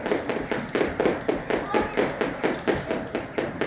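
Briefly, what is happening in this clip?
Two skipping ropes whipping round in speed double-unders, their rapid, continuous taps and slaps on the gym floor mixed with the jumpers' landings.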